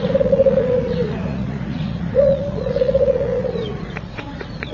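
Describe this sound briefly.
Bird calls.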